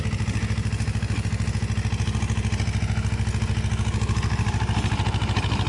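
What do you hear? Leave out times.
Sonalika DI-30 Baagban 30 hp tractor's diesel engine running steadily at working speed, an even pulsing hum, as it drives a rotavator tilling the soil.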